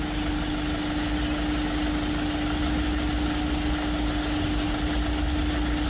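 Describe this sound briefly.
Parked light truck's engine idling, a steady even hum with a low rumble underneath.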